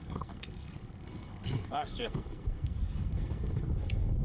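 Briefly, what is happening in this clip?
Training-ground sounds.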